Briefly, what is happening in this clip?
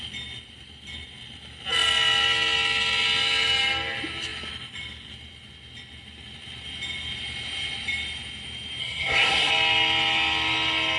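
Freight locomotive air horn sounding the grade-crossing signal: two long blasts, a short one and a final long one, each a chord of several tones. Afterwards the train rolls through the crossing with a steady noise of wheels on rails as the freight cars pass.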